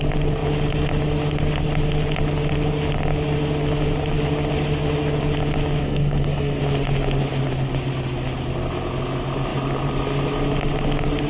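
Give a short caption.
Motorcycle engine running at a steady cruise.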